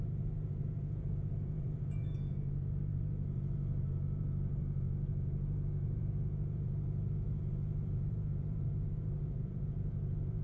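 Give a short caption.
Tractor's diesel engine running steadily at road speed, heard from inside the cab as an even low drone.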